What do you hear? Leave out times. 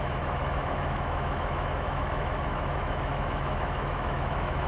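Bus engine running steadily with a low hum.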